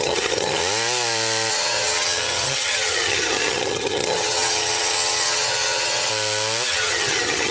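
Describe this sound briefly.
Gas chainsaw cutting through logs.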